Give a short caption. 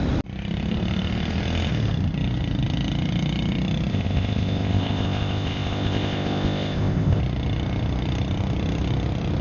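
Motorbike engine running at road speed with heavy wind rush buffeting the camera microphone, a steady low rumble.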